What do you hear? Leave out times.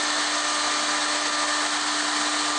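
Overhead router spindle with a bearing-guided profile bit running at speed and cutting the edge of a pine circle frame, a steady whine and cutting noise.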